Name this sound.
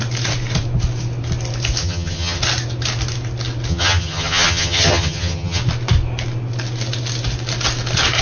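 card pack wrapper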